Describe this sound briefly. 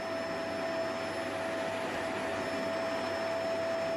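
Canister vacuum cleaner running steadily as it is pushed over carpet: a constant rush of air with a steady whine over it.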